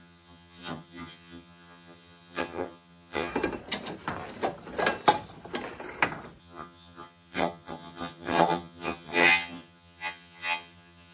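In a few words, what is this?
hand tools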